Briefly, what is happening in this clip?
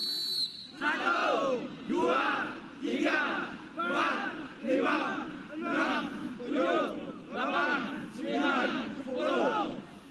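A large group of army recruits shouting together without a break. After a short pause, a brief whistle blast sounds.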